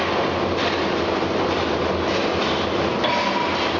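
Steady, loud drone of forge-shop machinery with a low hum, as from the hydraulic drive of an Anyang C92K CNC die forging hammer running between strokes. No hammer blows are struck; a faint high tone joins about three seconds in.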